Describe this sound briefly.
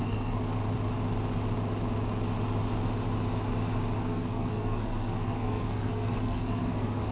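Steady low background hum of a running machine or appliance.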